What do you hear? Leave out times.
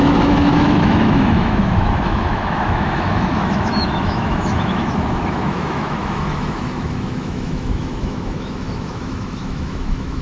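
Low wind rumble on the microphone while riding a bicycle downhill.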